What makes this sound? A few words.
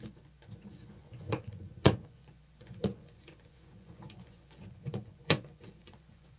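plastic clip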